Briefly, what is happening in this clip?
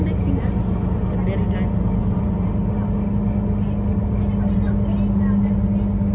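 Coach interior while driving: a steady engine and road drone.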